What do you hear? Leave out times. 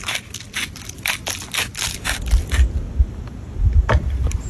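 A plastic bag rustling.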